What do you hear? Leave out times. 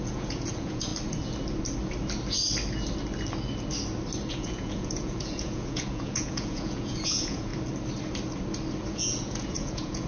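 A cat eating wet food: faint, irregular wet chewing and smacking clicks, a few of them close together at a time.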